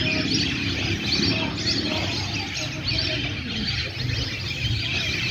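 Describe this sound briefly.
A distant flock of wetland birds calling continuously: a dense, steady chatter of high calls, with a few faint lower whistling calls here and there.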